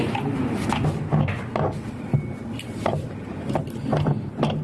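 Plastic knocks and clatter as a semi-automatic washing machine's pulsator is handled and fitted onto the wash tub's shaft: a dozen or so sharp knocks, uneven in spacing, over low steady background noise.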